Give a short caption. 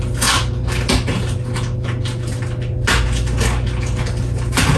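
Kitchenware being handled on a stovetop: several scattered knocks and clinks.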